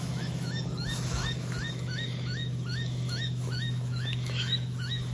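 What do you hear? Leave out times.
A steady low hum.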